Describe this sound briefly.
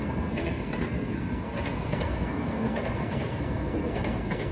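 Pacific National freight train passing close by: a steady, loud rumble with the clatter of wheels over the rails as the wagons roll past.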